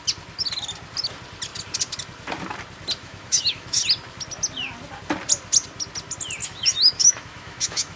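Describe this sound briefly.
Small songbird chirping and whistling: a fast, busy run of short high notes, many of them quick rising or falling glides, with a low steady hum underneath.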